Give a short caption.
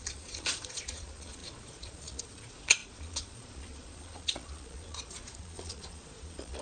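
Close-miked chewing and biting of chicken fried rice and roast chicken, with many wet mouth clicks and smacks over a steady low hum.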